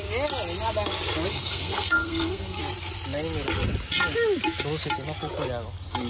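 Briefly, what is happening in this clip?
Onion and tomato masala sizzling as it fries in oil in a pot. A spoon stirs it, scraping with a wavering squeak and clinking a few times against the pot.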